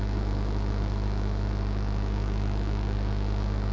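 Steady low electrical mains hum, unchanging throughout.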